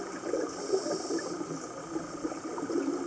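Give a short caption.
Scuba breathing heard underwater: a steady crackle of bubbles and water.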